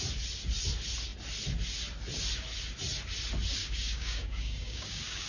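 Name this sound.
pen writing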